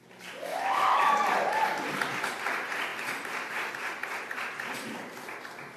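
A small group applauding and cheering, starting about half a second in, with a few whooping voices over the first couple of seconds; the clapping carries on and slowly fades.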